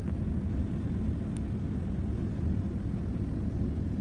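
Steady low rumble of engine and airflow noise inside a Boeing 787's passenger cabin as the airliner climbs after takeoff.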